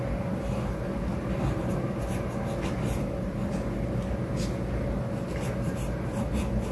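Graphite pencil scratching on drawing paper in many short, faint strokes, more of them after the first couple of seconds, over a faint steady hum.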